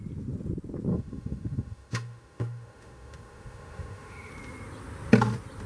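Honeybees buzzing around an opened hive, with wind on the microphone. A few wooden knocks come from the hive box being handled, the loudest about five seconds in as the box is set down.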